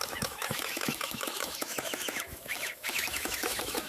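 Gel blasters (hydrogel airsoft guns) firing in rapid bursts, a fast run of sharp mechanical clicks with short breaks about two and a half and three seconds in.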